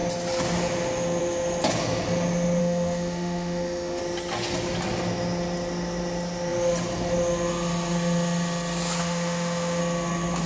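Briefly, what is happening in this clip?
Hydraulic metal-chip briquetting press running as it compacts copper flakes and granules: a steady hum from its hydraulic power unit, broken by occasional short metallic knocks and clanks.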